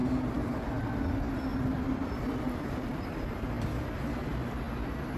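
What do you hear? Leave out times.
Road traffic: cars and a city bus driving along the street, with a steady engine hum.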